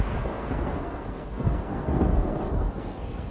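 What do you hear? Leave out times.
Night thunderstorm.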